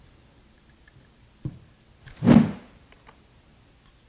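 Workshop handling noise as a pick tool works out a fan clutch's seals on a workbench: a sharp click a little over one and a half seconds in, then a louder short knock about a second later, followed by a few faint ticks.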